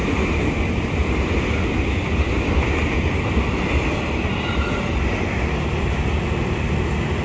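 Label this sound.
commuter train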